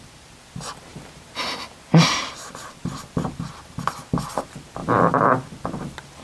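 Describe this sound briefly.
Marker drawing and writing on a whiteboard: faint, irregular short strokes and squeaks.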